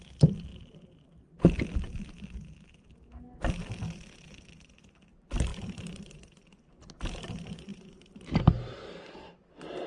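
A chainsaw ball bearing spun by hand, flicked about six times, each spin giving a rough whirring that fades over a second or two. It is only mildly rough, the first stage of bearing failure.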